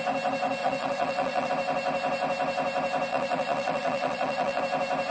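Siemens Symphony Maestro Class 1.5 T MRI scanner's gradient coils running an imaging sequence: a loud, fast, evenly repeating pulsing buzz with a steady tone.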